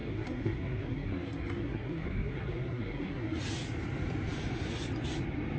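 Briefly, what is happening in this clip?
Steady low rumble of background noise inside a car cabin, with a few faint ticks and brief hisses.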